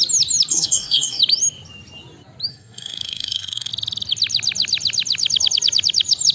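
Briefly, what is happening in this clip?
Domestic canary singing.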